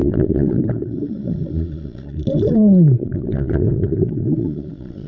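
Underwater noise picked up through a GoPro housing: a loud, crackling low rumble of a scuba diver's exhaled regulator bubbles and handling of tangled fishing line. A short falling tone comes about two and a half seconds in.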